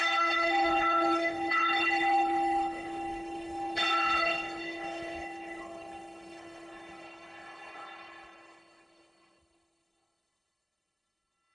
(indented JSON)
{
  "title": "Kalwaria Paclawska, Poland - (876) Bells",
  "date": "2021-12-25 12:15:00",
  "description": "Bells recording near the end of a mass.\nRecorded with Olympus LS-P4",
  "latitude": "49.63",
  "longitude": "22.71",
  "altitude": "456",
  "timezone": "Europe/Warsaw"
}